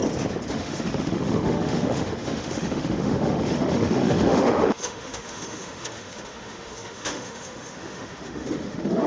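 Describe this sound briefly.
Wind buffeting the microphone from a moving vehicle, over the vehicle's running noise on a dirt road.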